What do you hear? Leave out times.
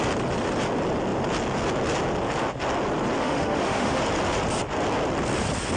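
Loud, steady wind rush over the phone's microphone on a Yamaha YBR125 motorcycle ridden flat out.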